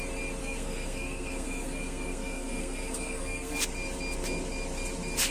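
Heavy diesel engines of a Scania mining tipper truck and a loading excavator running steadily, with a high beeping alarm pulsing throughout.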